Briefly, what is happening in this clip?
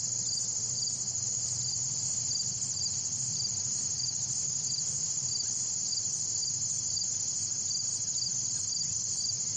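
Steady chorus of insects chirping, a continuous high-pitched trill with an even pulse running under it.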